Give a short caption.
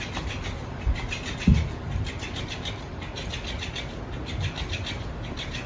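A floppy fish cat toy scuffing and rubbing against a tile floor in quick, repeated strokes as a cat paws and bites at it.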